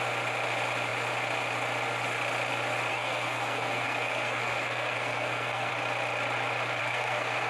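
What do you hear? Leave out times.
Metal lathe running with no tool cutting, its motor and headstock giving a steady low hum under a high gear whine while the chuck spins the work.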